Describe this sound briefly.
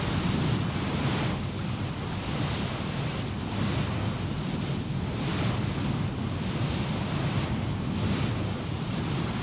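Sea water rushing and breaking along a ship's hull.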